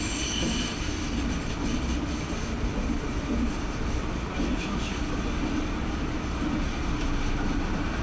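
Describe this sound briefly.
Stadler Variobahn light-rail tram running along its track, heard from inside behind the driver's cab: a steady rolling rumble with a motor tone.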